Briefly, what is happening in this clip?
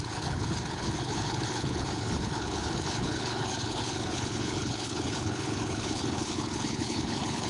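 Small tractor engine running steadily while pulling a multi-row corn seed planter.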